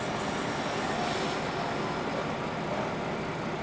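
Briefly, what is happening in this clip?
Cabin noise of a Scania N94UA articulated city bus under way: a steady engine drone with road and tyre noise, heard from inside the passenger compartment.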